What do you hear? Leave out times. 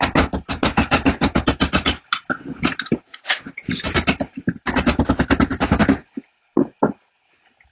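Soft-faced mallet tapping the painted aluminum motor housing and end shield of a chain mortiser to seat it.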